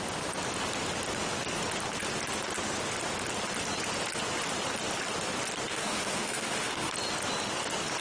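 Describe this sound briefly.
Cat lapping water from a bowl.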